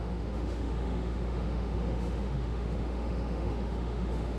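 City bus heard from inside the passenger cabin: a steady low rumble of engine and road noise, with a couple of faint ticks.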